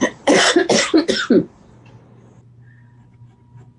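A person coughing: a short hack just after the start, then a quick run of about four coughs over a little more than a second.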